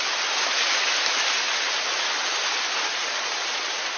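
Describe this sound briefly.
Wind blowing through grass.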